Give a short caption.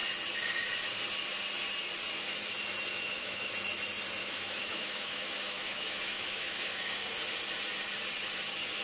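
Band saw running steadily, its blade cutting the wood of a cricket bat blank.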